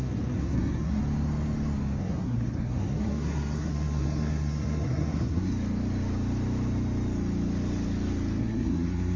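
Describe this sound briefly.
ATV engine running under load, its pitch rising and falling as the throttle is worked, heard from on board the quad.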